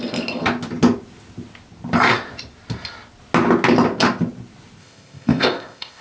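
Metal tools clanking together in a few separate clatters: a screwdriver and a tub drain wrench are worked in the bathtub drain to tighten it, then the wrench is lifted out.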